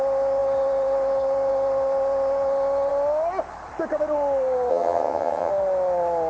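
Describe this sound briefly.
Spanish-language football commentator's goal call, shouted as a goal is scored.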